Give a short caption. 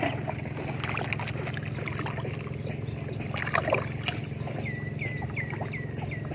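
Water sloshing softly as someone wades slowly through shallow floodwater, pushing a plastic basin along.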